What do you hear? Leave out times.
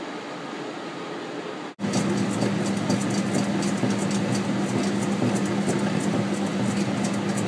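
35mm film-handling machinery in a projection booth.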